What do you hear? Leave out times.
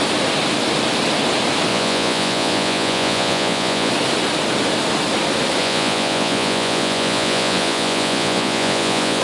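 Foaming white-water wake of the nuclear-powered aircraft carrier USS Nimitz, churned up behind the stern and rushing in a steady, loud, unbroken wash.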